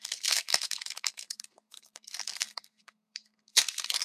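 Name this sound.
card pack wrapper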